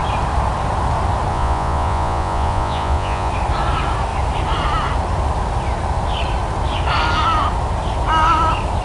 陵水湖水鳥保護區, Lieyu Township - Waterfowl Sanctuary
Waterfowl Sanctuary, Birds singing, Forest, Wind
Zoom H2n MS +XY
金門縣 (Kinmen), 福建省, Mainland - Taiwan Border, 4 November 2014